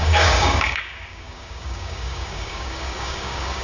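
A three-cushion billiards shot on a carom table: a short whoosh, then two sharp clicks just under a second in as the cue and balls strike. Then a quiet low hum while the balls roll.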